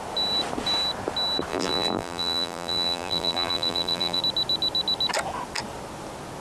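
A Canon DSLR's self-timer beeping: short high beeps about twice a second, then a fast run of about nine beeps a second for the last two seconds, then the shutter firing with two sharp clicks. A few faint handling clicks from the gloved hand on the camera come before.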